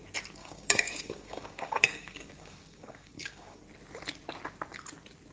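Pancit kanton noodles being eaten: soft slurps, chewing and wet mouth smacks and clicks at irregular intervals, faint.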